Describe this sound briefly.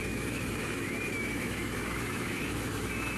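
Domestic cat purring steadily close to the microphone, a continuous low rumble, with a faint high whine behind it.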